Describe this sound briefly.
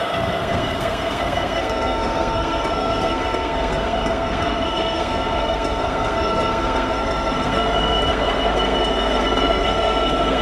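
Class 66 diesel-electric locomotive's EMD two-stroke diesel engine idling, a steady hum with a high held whine.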